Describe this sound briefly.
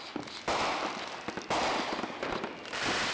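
Aerial fireworks bursting overhead.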